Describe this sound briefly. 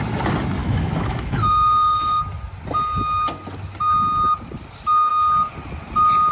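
Split-body rear-loader garbage truck's diesel engine running hard with clanks from the bin and hopper while the crew tips a recycling bin.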